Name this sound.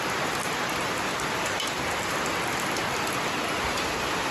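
rain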